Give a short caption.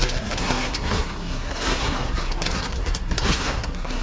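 Wind buffeting the microphone with a steady rushing hiss as a small sailboat sails along under sail.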